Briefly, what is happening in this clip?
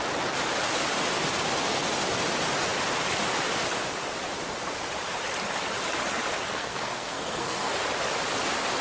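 Ocean surf breaking on a beach.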